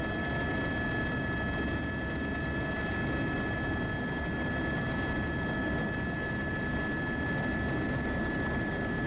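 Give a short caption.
Tour helicopter's turbine engine and rotor running steadily, heard from inside the cabin: a dense drone with a steady high whine over it.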